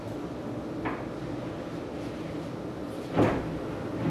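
Light handling noises from a hand on the plastic housing of a petrol earth auger that is not running: a small click about a second in and a louder short knock near the end, over a faint steady low hum.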